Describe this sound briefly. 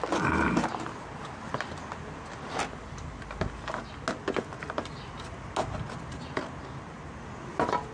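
Metal hand scoop digging into potting soil in a plastic basin and tipping it into a plastic pot, with irregular scrapes, knocks and clicks of the scoop against soil and plastic.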